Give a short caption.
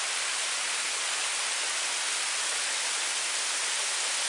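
Mountain stream running over rocks and a small cascade: a steady, even rush of water.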